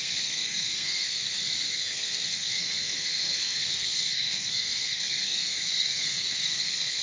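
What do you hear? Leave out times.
Steady chorus of insects, a continuous high-pitched buzz that holds the same pitch and level throughout.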